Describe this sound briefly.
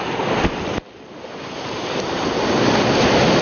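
Breaking surf and rushing whitewater around a sea kayak among rocks, with wind buffeting the microphone.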